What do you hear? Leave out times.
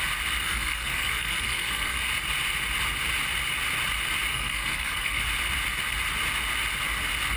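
Motorcycle riding at a steady cruising speed: a constant mix of engine, road and wind noise, with wind rushing over the bike-mounted camera's microphone.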